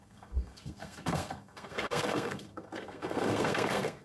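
Frozen spinach shaken out of a cardboard carton into a Thermomix's stainless-steel bowl: several irregular rattles and dull thuds as lumps land in the bowl, the longest and loudest near the end.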